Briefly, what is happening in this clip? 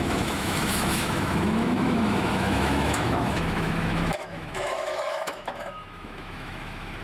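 Peterbilt 520 McNeilus rear-loader garbage truck running at a steady raised engine speed, its hydraulics working, with cracking and knocking as bulky waste and palm fronds are loaded and packed.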